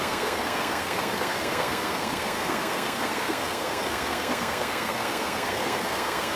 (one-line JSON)
{"title": "種瓜坑, 桃米里Puli Township - Streams and birds sound", "date": "2016-04-28 08:19:00", "description": "Streams and birds sound, Upstream region of streams\nZoom H2n MS+XY", "latitude": "23.93", "longitude": "120.90", "altitude": "650", "timezone": "Asia/Taipei"}